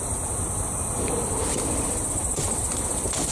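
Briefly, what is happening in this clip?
Insects singing in a steady high-pitched trill, cricket-like.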